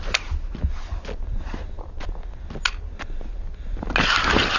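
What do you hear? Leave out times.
Pilgrims prostrating on an asphalt road: a few sharp clacks as they strike the road.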